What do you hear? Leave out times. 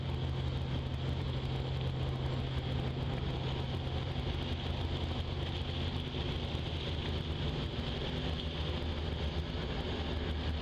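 A passenger boat's engine running as it passes close by.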